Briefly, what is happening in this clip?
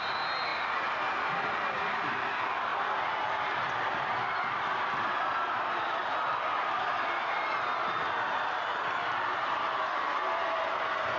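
Basketball crowd in a gym cheering and shouting at a game-winning shot, the noise steady and loud throughout.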